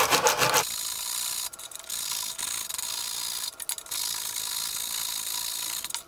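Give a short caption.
A brush scrubbing rust off a small pocket knife in a foamy bath, with fast rasping strokes.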